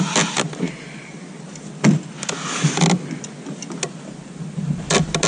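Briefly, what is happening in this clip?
Handling noise of an Old Town Predator PDL kayak being loaded onto a homemade PVC beach cart: irregular knocks, clicks and short scrapes as the stern is lifted and the cart is pushed under the hull.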